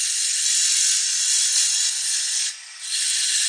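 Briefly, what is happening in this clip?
Parting tool cutting grooves into a spinning cedar blank on a wood lathe.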